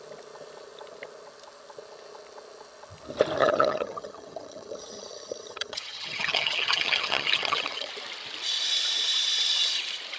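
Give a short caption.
Scuba diver breathing through a regulator underwater.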